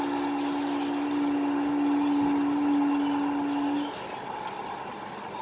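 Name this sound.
train horn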